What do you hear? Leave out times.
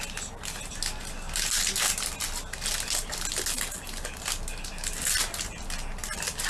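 Foil pack wrappers crinkling and tearing as they are unwrapped, an irregular run of crackles with a few sharper snaps.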